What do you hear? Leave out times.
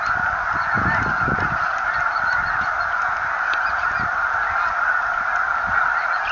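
A huge flock of snow geese calling all at once, a dense, steady din of overlapping honks.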